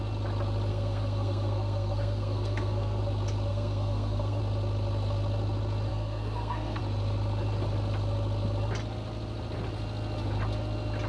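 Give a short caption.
Heavy diesel engine running steadily, dipping in loudness a few times.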